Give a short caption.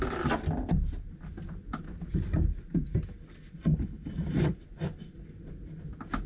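Hammer blows knocking a new timber frame into place against a wooden boat's hull.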